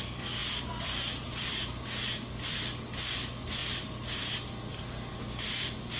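A 3WP wave brush's bristles swishing through short, waved hair in quick, even strokes, about two a second, over a faint low hum.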